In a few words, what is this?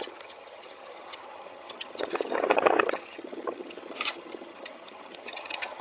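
wrench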